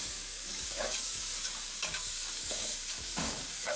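Chicken and vegetables sizzling in a hot pan while a utensil stirs them, with a sharp scrape against the pan about once a second. The pan is running low on oil.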